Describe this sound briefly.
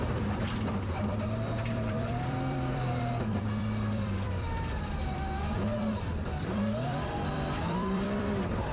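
BMW rally car engine heard from inside the cabin, revving hard and changing pitch with each gear.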